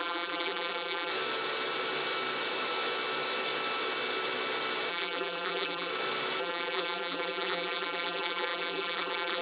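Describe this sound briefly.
CNC-converted 9x20 benchtop metal lathe taking a heavy roughing cut with a carbide insert at 700 rpm: steady cutting noise over the spindle drive's whine.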